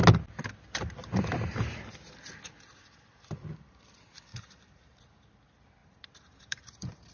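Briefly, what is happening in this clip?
Scattered clicks, taps and light rattles of plastic door trim and a power-window switch being pried off and handled.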